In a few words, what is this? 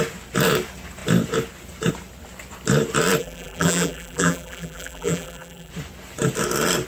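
pig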